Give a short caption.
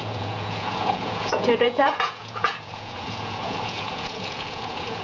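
Onions and garlic-ginger paste sizzling in hot oil in a steel kadai, stirred with a perforated metal spatula that scrapes around the pan. A few sharp clicks of metal on metal stand out over the steady sizzle.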